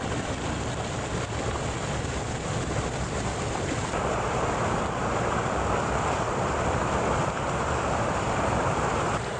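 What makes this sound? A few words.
stream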